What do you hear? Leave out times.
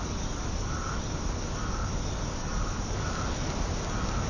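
Night-time insect ambience.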